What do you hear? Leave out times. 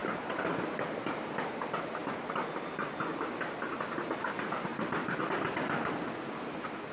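Dense, irregular crackling of distant fireworks.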